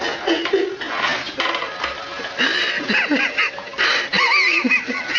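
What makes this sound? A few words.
laughter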